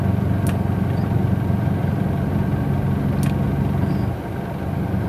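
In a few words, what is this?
car engine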